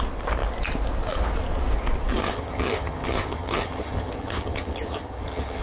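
Close-miked chewing of a mouthful of salad with crisp raw vegetables: a run of sharp crunches, loudest and most regular from about two to three and a half seconds in, roughly two to three a second.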